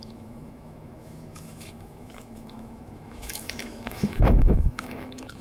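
A phone being handled and repositioned right at its microphone: a burst of rustling and knocking about four and a half seconds in, then a sharp click near the end.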